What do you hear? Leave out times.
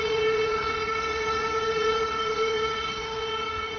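Air-raid siren sounding one steady, unchanging tone, a public alert signal.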